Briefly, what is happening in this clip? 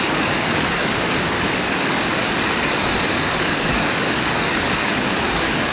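Steady rush of the fast-flowing Brooks River, an even wash of white water with no breaks.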